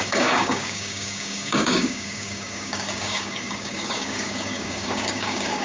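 A spoon stirring in a steel pot of water, with one sharp knock about two seconds in. After that, a faint steady hiss as the water heats on the stove.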